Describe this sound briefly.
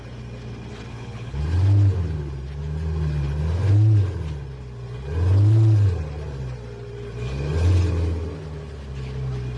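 Ferrari sports car engine being revved over and over.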